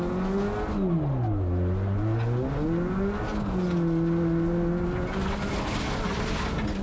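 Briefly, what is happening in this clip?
Opel Astra GSi rally car's 2.0-litre four-cylinder engine heard from inside the cabin, the revs climbing hard and dropping back over and over as the car is driven flat out.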